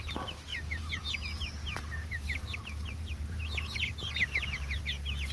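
A boxful of young chicks peeping nonstop: many short, high, falling cheeps overlapping one another, the frightened calling of chicks crowded in a box. A low steady rumble runs underneath.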